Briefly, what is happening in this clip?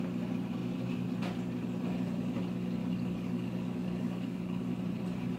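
Steady low hum of aquarium equipment running.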